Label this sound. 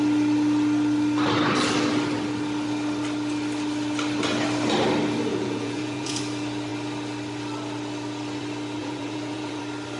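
sheet metal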